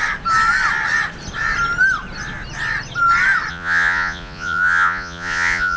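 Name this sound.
crow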